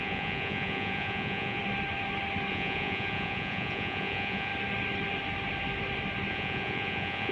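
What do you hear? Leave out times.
Steady drone of running cement plant machinery: an even hiss with several constant hum tones layered under it.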